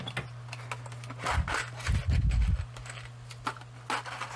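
Light clicks and rattles of small parts being handled on a workbench, as crimp connectors for the fan wiring are picked out, with a cluster of heavier bumps and rustling in the middle.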